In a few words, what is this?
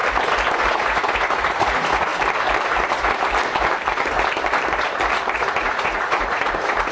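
applause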